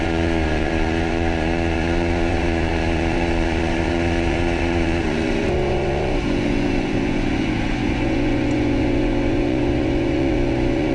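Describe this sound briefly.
Pitster Pro 160cc pit bike's single-cylinder four-stroke engine running under way, its pitch climbing slowly as it pulls.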